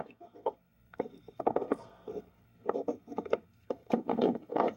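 Wooden burr puzzle pieces knocking and sliding against each other as they are handled and tried in place, an irregular run of clacks and scrapes.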